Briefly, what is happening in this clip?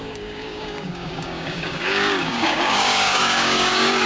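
Trophy Truck race engines: one runs at a steady note.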